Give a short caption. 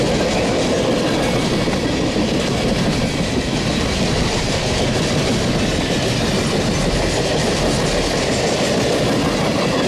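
Cars of a Norfolk Southern mixed freight train (refrigerator cars, tank cars, boxcars) rolling past, their steel wheels running on the rails with a steady, unbroken rumble.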